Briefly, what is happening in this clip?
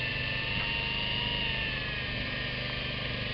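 Cordless drill boring holes through a timber fence post, the motor whine rising and falling in pitch as the bit loads and frees.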